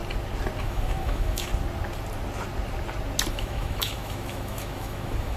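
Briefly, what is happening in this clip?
Close-up chewing of a person eating rice by hand, with irregular sharp mouth clicks and smacks.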